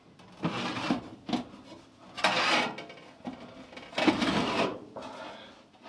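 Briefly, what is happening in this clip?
Handling noises from a freshly tempered steel sickle blade: about five short bursts of clatter and rubbing, with a few clicks.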